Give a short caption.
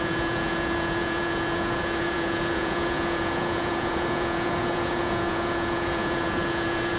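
The electric RC plane's brushless motor and 9x6 propeller run at steady cruise throttle, a constant whine and hum over rushing airflow noise, as heard from a camera mounted on the plane itself.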